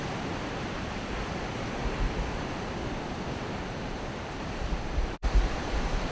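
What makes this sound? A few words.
wind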